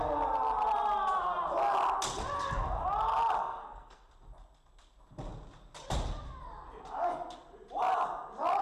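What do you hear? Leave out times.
Kendo sparring: drawn-out kiai shouts from several players, again and again, with sharp thumps of stamping feet (fumikomi) on the wooden floor and clacks of bamboo shinai striking armour, echoing in a large hall.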